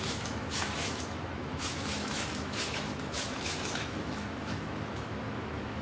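Hand-pumped trigger spray bottle spritzing water in quick short squirts, about two or three a second, onto wet paint so that it runs. The squirts fade to a few faint ones about four seconds in.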